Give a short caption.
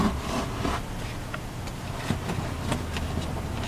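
A sheet of origami paper being folded and creased by hand: scattered crisp crackles and rustles as the folds are pressed and the paper shifts, over a steady low hum.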